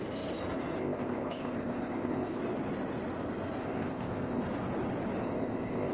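Double-stack intermodal freight train passing close by at speed: a steady loud rumble and clatter of the well cars' wheels on the rails, with a thin wheel squeal coming and going.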